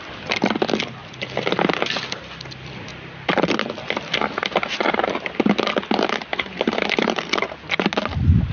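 Footsteps crunching over sandy ground strewn with dry twigs and leaves, an irregular run of short crunches, a couple a second.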